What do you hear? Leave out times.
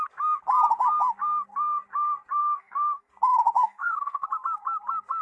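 Zebra dove (perkutut), a local bird with a big voice, singing phrases of rapid staccato cooing notes.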